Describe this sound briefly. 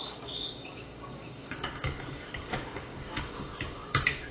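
Rolled oats poured from a plastic bag into a ceramic bowl.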